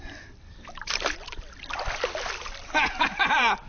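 Shallow river water splashing as a shovel is slapped down at fish, with a sudden splash about a second in. A person's voice calls out near the end.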